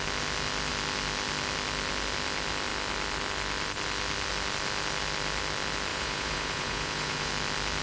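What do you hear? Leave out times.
Steady hiss and electrical hum on an old VHS tape soundtrack.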